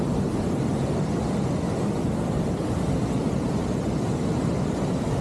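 Waterfall swollen with storm water: a steady, deep rush of heavily falling water that does not let up.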